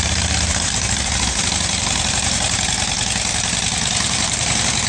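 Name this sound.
motorcycle engine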